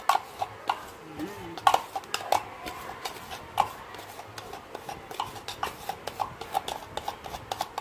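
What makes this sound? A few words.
utensil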